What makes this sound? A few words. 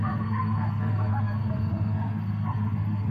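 dog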